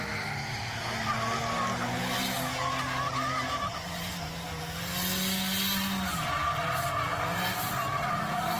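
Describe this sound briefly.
Nissan S13 drift car's engine revving hard, its pitch swinging up and down as the throttle is worked, with tyres screeching as the car slides sideways through the corners.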